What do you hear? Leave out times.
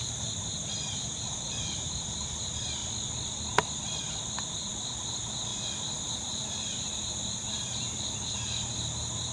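Steady chorus of insects: one high, constant trill and a lower, rhythmically pulsing one.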